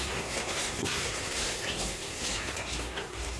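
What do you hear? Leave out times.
Close-miked chewing of seafood birria tacos: faint wet mouth sounds and small clicks.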